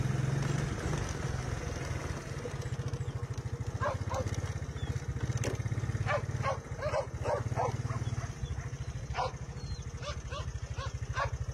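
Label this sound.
dog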